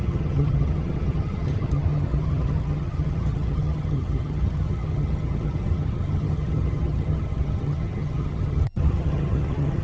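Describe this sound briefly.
Steady low rumble of a car driving: road and wind noise, with no distinct events.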